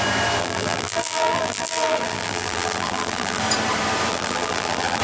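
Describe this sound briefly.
Cab sound of an EMD GT36HCW two-stroke diesel locomotive running under power as the train accelerates from low speed. Its steady engine note mixes with wheel and rail noise, broken by a few short knocks.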